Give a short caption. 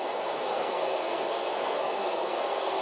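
Electric floor fan running steadily close by, blowing a loud even rush of air.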